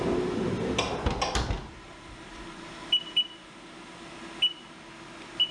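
Sliding enclosure door of a CNC mill rolled shut, with a few sharp clunks as it closes in the first two seconds, then four short beeps from the machine's control keypad.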